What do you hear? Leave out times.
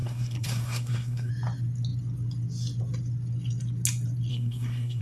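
Close-up chewing of a mouthful of food, soft wet squishing with scattered small mouth clicks, over a steady low hum.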